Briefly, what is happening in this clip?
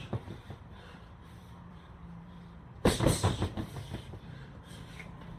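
Kicks and punches landing on an Everlast Powercore freestanding heavy bag.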